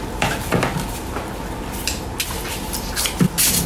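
Small handling noises as a boiled bamboo shoot is worked by hand at the table: a few soft clicks and rustles, with two louder knocks about three seconds in.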